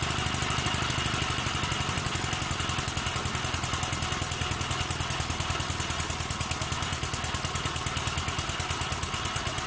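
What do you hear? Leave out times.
Small model steam engine running fast: a quick, even chuffing and whirring from the engine, its flywheel pulley and the belt-driven line shaft.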